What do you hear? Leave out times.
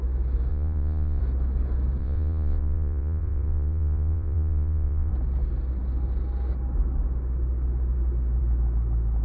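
A car's engine and tyre noise heard from inside the cabin as it drives: a steady low rumble.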